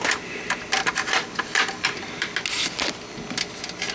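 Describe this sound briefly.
Stylus of a KLH Model 20 record player tracking a vinyl LP, giving irregular clicks and pops of surface noise through the set's speaker.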